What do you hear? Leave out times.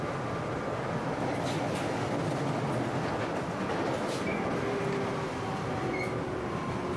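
LVS-97K articulated tram running along the track, heard from inside the car: a steady rumble of wheels on the rails.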